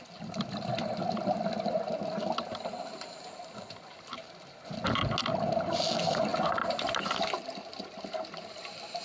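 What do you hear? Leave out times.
Scuba diver breathing through a regulator, heard underwater: short hissing inhalations alternate with longer rumbling, bubbling exhalations, several times over a steady hum.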